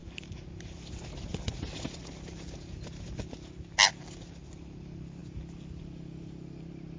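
Young green parakeet giving one short, loud squawk about halfway through, among scattered rustles and wing flaps from the parakeets perched on an arm. A low steady hum runs underneath.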